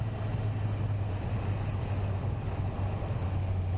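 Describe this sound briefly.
Kawasaki Z900's inline-four engine running steadily under way, with wind and road noise.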